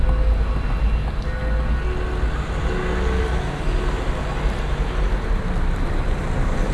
unna, bahnhofstraße, bells on noon
near the main station on a small place, rare traffic passing by, some car doors being closed, the church bells in the distance
soundmap nrw - social ambiences and topographic field recordings